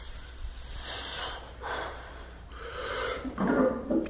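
A powerlifter taking about four sharp, hissing breaths, about a second apart, while bracing over the barbell before a heavy sumo deadlift pull.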